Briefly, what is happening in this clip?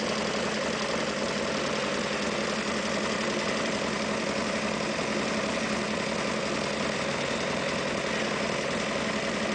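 Titan custom chopper's air-cooled V-twin engine idling steadily.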